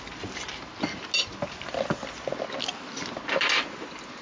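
Spoons and plates being handled at a table: three sharp clinks and knocks, the loudest near the end.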